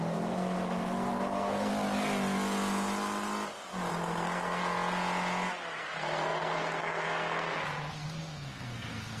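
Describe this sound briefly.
Air-cooled flat-four engines of Volkswagen Beetle rally cars revving hard past at full throttle, the pitch climbing and dropping again and again as they change gear and lift for corners. The sound cuts abruptly several times from one car pass to the next.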